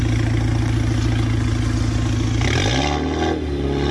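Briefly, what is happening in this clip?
Volkswagen Golf GTI MK6's turbocharged 2.0-litre four-cylinder through a custom full exhaust system with valves, idling steadily.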